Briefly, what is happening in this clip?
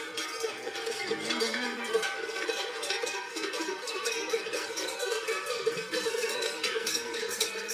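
Many cowbells clanking and ringing continuously as a herd of cattle walks past.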